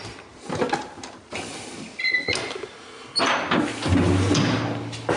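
A metal door with a wheel handle being opened: clicks and knocks from the handle and latch, a short high squeak a little over two seconds in, then a low steady creak lasting about a second and a half near the end.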